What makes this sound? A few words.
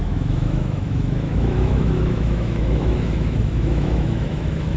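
motorcycle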